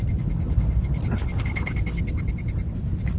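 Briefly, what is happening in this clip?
Deshedding tool's metal comb blade scratching through a short-haired dog's coat in quick, repeated strokes, pulling out loose moulting undercoat.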